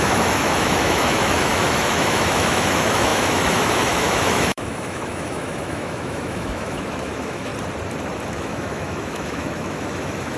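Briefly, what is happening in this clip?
Steady rush of flowing water.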